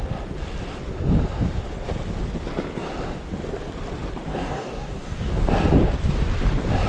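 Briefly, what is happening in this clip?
Wind buffeting the microphone at skiing speed, a rumbling hiss that swells and eases, along with the scrape of skis carving turns on groomed snow.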